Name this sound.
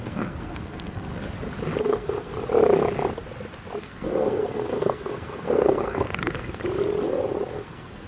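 animal calls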